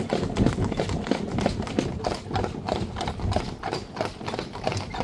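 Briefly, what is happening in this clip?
Carriage horses' hooves clip-clopping at a trot on an asphalt road: a pair of Fjord horses in harness with other horses close by, the strikes overlapping in a quick, steady patter.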